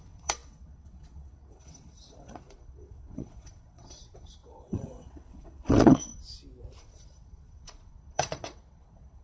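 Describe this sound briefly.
Ryobi cordless drill with a socket, run in short bursts to remove bolts on a motorcycle, among clicks and clinks of tools being handled.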